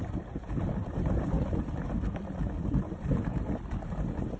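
Vintage Gar Wood 30-foot wooden runabout's inboard engine running at low speed as the boat leaves the dock: a loud, uneven low rumble from the exhaust, with propeller wash churning at the stern.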